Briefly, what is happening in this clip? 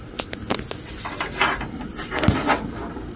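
Scattered clicks and knocks of hands handling an A3 DTF printer (a converted Epson printer).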